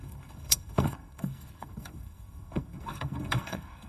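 Hard plastic knocks and clicks from a Ford Focus Mk2 headlight unit being handled and slid back into place, with a sharp click about three-quarters of a second in and a heavier knock just after.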